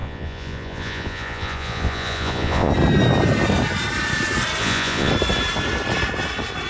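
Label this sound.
model jet turbine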